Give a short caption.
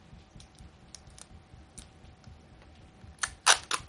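Fingers pressing and smoothing clear cellophane tape along the edges of a sheet of paper on a wooden tabletop: faint taps and rustles.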